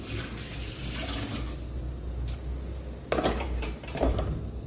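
Kitchen tap water running into a sink while dishes are rinsed, cutting off about two seconds in. Then a few dishes and utensils clink and knock in the sink, the loudest knocks coming near the end.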